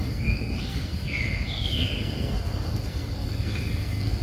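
Outdoor ambience: a steady low rumble and a steady thin high hum, with three short, high animal calls, each gliding down in pitch, about half a second to two seconds in.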